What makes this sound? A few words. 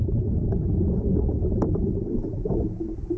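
diver breathing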